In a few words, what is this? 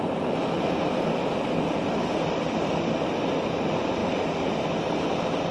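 blowtorch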